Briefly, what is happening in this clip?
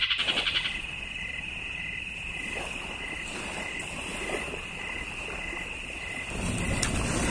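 A night chorus of calling animals: a steady high trill.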